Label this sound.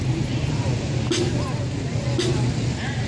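drum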